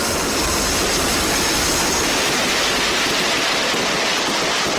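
A dense barrage of fireworks, many shells and spark fountains going off at once so that the bangs and crackling merge into one steady, loud noise with no separate reports.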